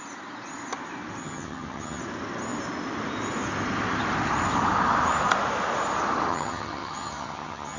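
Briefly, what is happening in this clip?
Rural dawn ambience.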